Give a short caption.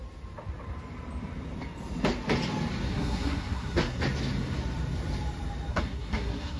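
Hiroden low-floor articulated tram passing close by.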